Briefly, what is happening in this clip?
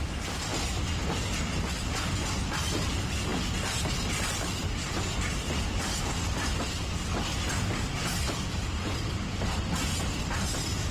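Empty open freight wagons rolling slowly through a station, their wheels clattering and knocking continuously over the joints and turnouts, with a faint high squeal. The loud clatter comes from the train being taken through the station on a side track in poor condition.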